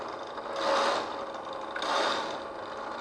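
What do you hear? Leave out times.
Electric drive motor and gears of a battery-operated KX 2000 radio-controlled space car whirring in bursts as it is driven and turned.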